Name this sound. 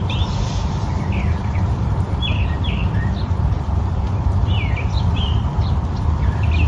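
birds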